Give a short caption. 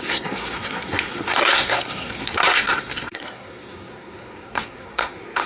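Slime squished and kneaded by hand, giving dense, irregular crackling pops and squelches.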